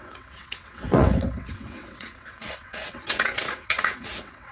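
Aerosol spray-paint can sprayed in a quick series of short hisses in the second half, as the nozzle is tapped to speckle paint onto the painting. A single sharp knock about a second in is the loudest sound.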